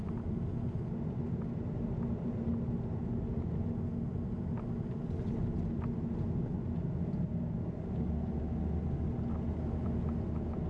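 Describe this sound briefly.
Car engine and tyre noise heard from inside the cabin while driving at steady speed: a continuous low rumble with a constant hum.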